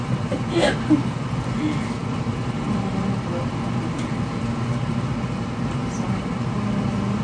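A steady low hum, like a running fan or appliance, with a brief voice-like sound about half a second in.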